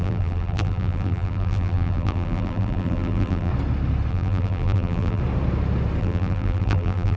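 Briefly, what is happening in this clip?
Diesel truck engine idling steadily.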